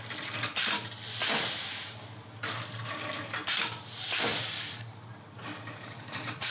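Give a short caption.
Vertical form-fill-seal sugar packing machine running.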